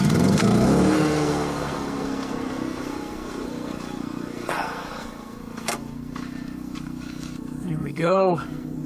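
Portable gasoline generator starting up: the engine catches, revs up for a second or so, then settles into a steady run.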